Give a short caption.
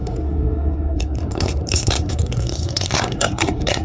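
Plastic wrapper on a Mini Brands capsule ball crinkling and tearing as it is peeled off by hand.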